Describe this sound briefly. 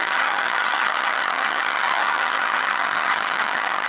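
Delivery lorry's engine running steadily while its unloading machinery works, a constant even noise with no change in level.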